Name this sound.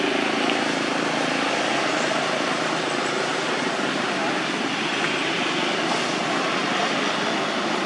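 ambient noise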